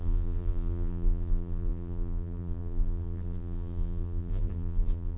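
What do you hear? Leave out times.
Steady low road and engine rumble of a car driving on a city road.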